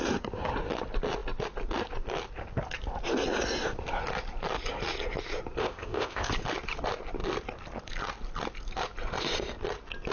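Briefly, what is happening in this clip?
Close-miked eating of luosifen rice noodle soup.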